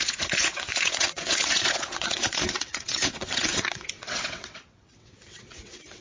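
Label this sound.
card pack wrapper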